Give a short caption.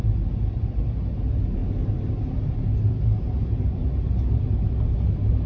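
Toyota HiAce minibus with a 2.8-litre diesel engine, running, heard from inside the passenger cabin as a steady low engine and road rumble.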